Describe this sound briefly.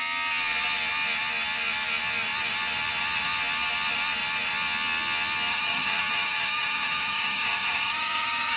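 Small handheld Harbor Freight rotary tool whining steadily as its polishing wheel buffs scratches out of a gold grill. Its pitch steps up and down several times.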